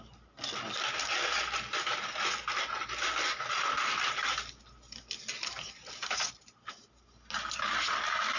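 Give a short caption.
Gold bangles clinking and jingling against each other as a stack of them is handled, in two long stretches.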